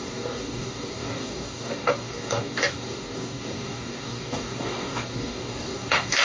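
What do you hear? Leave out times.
Clicks and knocks of a glass rice jar and its lid being handled and opened.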